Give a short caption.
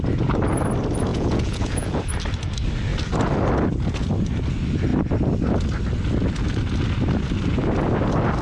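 Wind noise on a bike-mounted action camera's microphone as an enduro mountain bike descends a dry, rocky dirt trail, with the tyres rolling and the bike rattling and knocking over rocks and roots.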